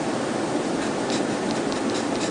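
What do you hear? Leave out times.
Pencil writing on paper: many short, quick scratching strokes over a steady background hiss.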